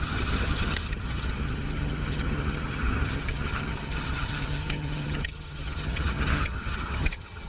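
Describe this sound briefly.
Motorcycle engine at track speed, buried under heavy wind rush on the microphone.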